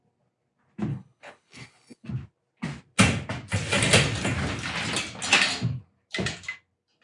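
A few separate knocks, then about three seconds of dense clattering and rummaging, then two more knocks: objects being handled and moved about at a workshop bench.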